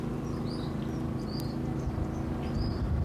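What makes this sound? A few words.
bird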